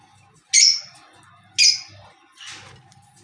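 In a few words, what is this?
lory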